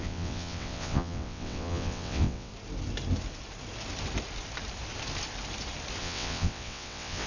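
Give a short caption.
Hailstones pelting asphalt, grass and a garden fence in a heavy hailstorm: a dense, steady patter of countless small impacts.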